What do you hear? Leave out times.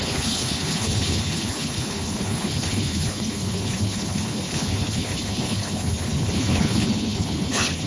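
Hilsa fish head frying in hot mustard oil in an aluminium kadai: a steady sizzle.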